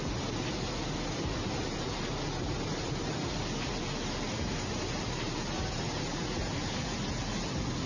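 Muddy floodwater rushing through a street in a flash flood, a steady, unbroken rush of water noise.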